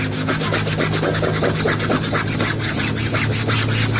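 Rubber-gloved hands scrubbing a soapy football jersey, rubbing the fabric against itself in quick strokes, several a second, to work off a cracked printed sponsor logo. A steady low hum runs underneath.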